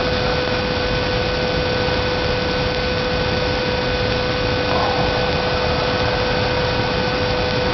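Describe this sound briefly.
Steady faint hiss with a constant thin electrical whine, unchanging throughout, with no distinct events.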